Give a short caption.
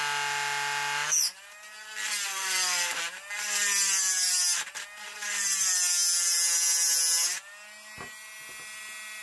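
Handheld electric die grinder with a carbide bit cutting into a statue to sever the metal armature wire holding its cape. The motor whines with a gritty grinding hiss, its pitch sagging as the bit bites under load.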